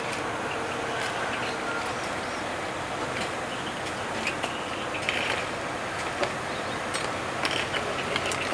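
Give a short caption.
Steady hiss of cooking on a gas stove: a pot of water at a rolling boil beside a wok of braising fish. A few light knocks come as chunks of sweet potato and yam are slid in from a bamboo basket with a ladle.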